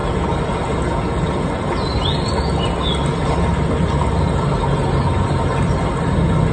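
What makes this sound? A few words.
background noise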